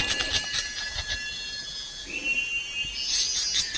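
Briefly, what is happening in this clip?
A knife cutting through fresh lemongrass stalks held in the hand, giving short clusters of crisp cracks a few times.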